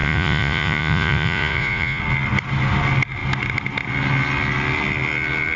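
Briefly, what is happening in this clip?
Sport motorcycle engine running hard at track speed, its pitch rising and falling with the throttle.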